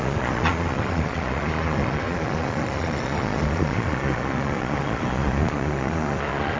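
Steady rumble of street traffic and vehicle engines, with a few louder surges of rumble near the end.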